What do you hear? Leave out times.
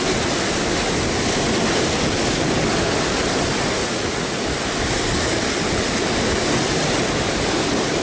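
Rough sea surf breaking and foaming over shoreline rocks: a continuous rushing wash whose hiss rises and falls as the waves come in.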